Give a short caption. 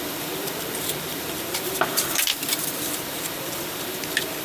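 Scattered small scrapes, taps and clicks of hand tools and fingers working the rammed green sand of a mold's cope as the sprue is punched through.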